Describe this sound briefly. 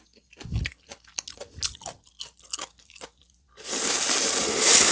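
Close-miked eating of ramen noodles.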